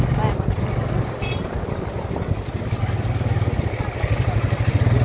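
Quad bike (ATV) engine running while riding over sand, a steady low hum that eases off about one and a half seconds in and builds up again toward the end.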